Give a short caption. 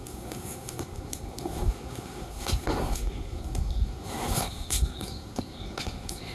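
Scattered light clicks, taps and rustling of hands handling camp cooking gear and food packaging.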